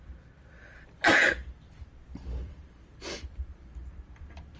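A person sneezes once, loudly, about a second in, with a short intake of breath just before it. About two seconds later comes a softer breathy burst.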